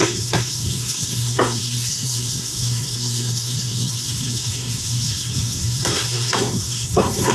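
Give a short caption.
Shrimp frying in garlic butter in a pan, a steady sizzle.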